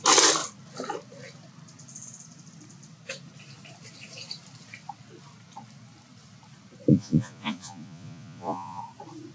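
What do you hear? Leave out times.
Long-tailed macaques shifting about on dry leaf litter: scattered crunching rustles and sharp clicks.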